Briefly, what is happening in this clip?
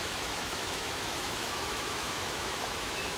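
Steady rain falling, an even hiss of drops that does not let up.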